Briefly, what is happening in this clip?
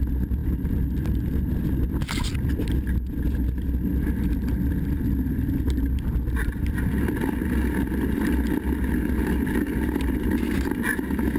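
Steady wind rumble on the camera microphone mixed with tyre and ride noise as a rider travels fast along a sandy forest trail.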